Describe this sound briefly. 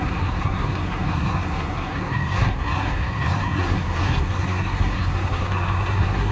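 Heavy diesel engine running steadily.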